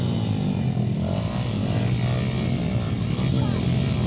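Yamaha Sniper underbone motorcycle engine running under throttle, holding a fairly steady pitch, as the bike is forced through deep mud with its rear wheel churning.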